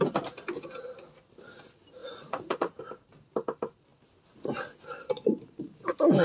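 Scattered light clinks and knocks of metal parts as a rear shock absorber's lower eye is worked onto its mounting stud, getting louder near the end as the eye starts onto the stud.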